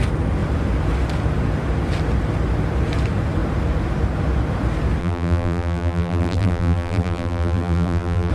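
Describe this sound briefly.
Steady whoosh and low hum of a biological safety cabinet's blower and airflow, with a few faint clicks.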